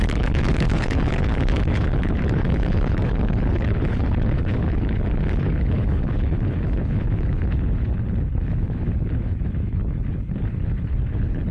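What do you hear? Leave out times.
Suzuki V-Strom motorcycle's V-twin engine running at speed under heavy wind rush on the helmet camera's microphone.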